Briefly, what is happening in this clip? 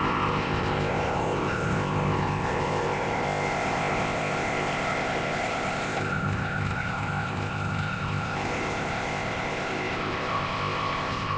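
Ryobi 3000 PSI gas pressure washer running steadily.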